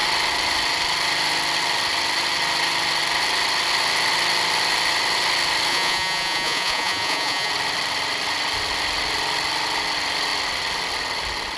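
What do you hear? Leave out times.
Engine sound of a Detroit Diesel 3-71 two-stroke diesel, reproduced by a Lego model engine's sound system, running steadily and gradually getting quieter.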